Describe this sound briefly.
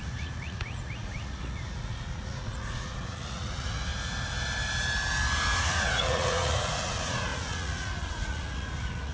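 Electric motor and propeller of a Flightline F8F Bearcat 1200mm RC warbird flying overhead.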